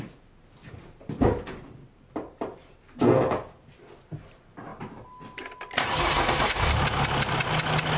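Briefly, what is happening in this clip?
A few knocks and a short beep.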